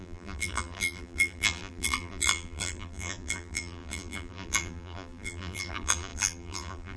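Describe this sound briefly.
Eating crunchy cabbage slaw with candied nuts.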